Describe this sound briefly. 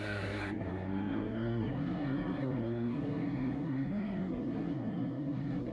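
Indian FTR 1200's V-twin engine on a ride, revving up and easing off several times, its pitch rising and falling.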